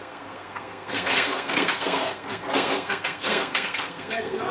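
A restrained cat hissing and spitting in a run of sharp, loud bursts starting about a second in, with a short pitched cry near the end.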